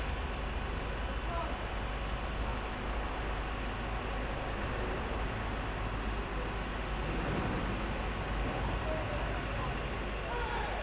Soundscapes > Urban
Recorded a bus stop on a busy street during the day in Wood Green, London. Useful for street ambiences, busy streets and bus stops. Recorded with Reynolds 2nd Order Ambisonics microphone, the audio file has 9 tracks, already encoded into B-Format Ambisonics. Can be encoded into binaural format.